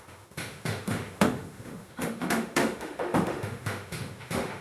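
A hammer knocking into plywood boards, about a dozen sharp, irregular knocks with a short ringing tail, typical of nailing cable clips or fittings onto practice boards.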